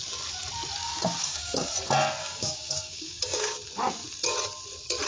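Metal spatula scraping and knocking against a metal karahi, about ten irregular strokes with a short metallic ring, as potato cubes and boiled peas are stirred and fried. A soft frying sizzle runs underneath.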